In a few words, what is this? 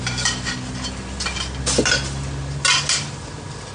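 clinking objects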